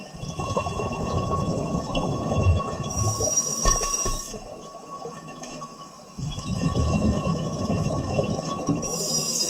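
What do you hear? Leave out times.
Scuba diver breathing through a regulator underwater.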